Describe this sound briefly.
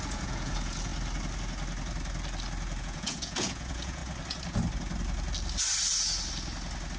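A small 2 ft gauge Baguley-Drewry diesel locomotive running with a steady engine rumble.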